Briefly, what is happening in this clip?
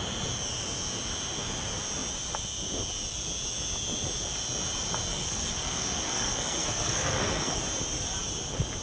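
Seaside ambience.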